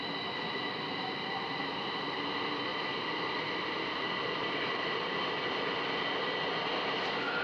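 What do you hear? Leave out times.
A Bucharest M5 metro train pulling out of a station and speeding up into the tunnel.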